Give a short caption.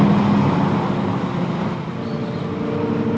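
Steady rushing background noise.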